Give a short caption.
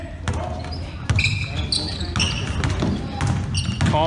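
Basketball game in a gym: a ball dribbled on the hardwood floor, knocking steadily, with short high sneaker squeaks and players and spectators calling out.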